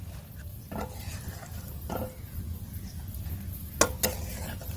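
Metal spatula scraping and knocking against a black iron kadai as thick mushroom curry is stirred and scooped out: a few separate scrapes, the loudest a pair of sharp knocks about three and a half seconds in, over a steady low hum.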